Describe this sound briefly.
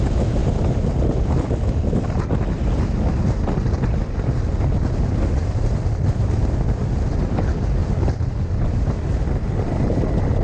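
Wind buffeting the microphone of a camera on a motorcycle riding at speed: a steady, heavy low rumble with no distinct engine note standing out.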